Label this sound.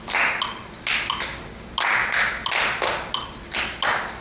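claps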